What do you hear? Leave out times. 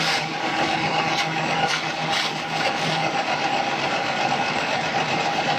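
Two small electric chopping machines running with a steady hum while shredding cabbage leaves fed into their hoppers, with irregular crackling from the leaves being cut by the blades.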